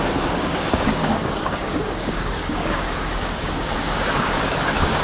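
Steady wash of the sea against a rocky shore.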